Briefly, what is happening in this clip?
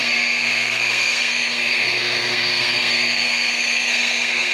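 DeWalt rotary polisher with a wool pad running steadily on car paint, its motor whine wavering in pitch at times as the pad is worked across the surface.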